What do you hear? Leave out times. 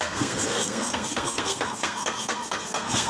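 A 50 kg air power hammer running idle, its motor and compressor keeping up a fast, even knocking beat.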